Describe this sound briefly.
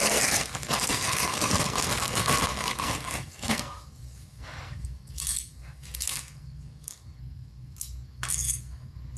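Thin plastic packaging bag crinkling and tearing as a bicycle headset cup is unwrapped by hand.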